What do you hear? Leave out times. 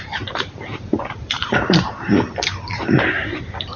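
A person chewing a mouthful of raw apple close to the microphone.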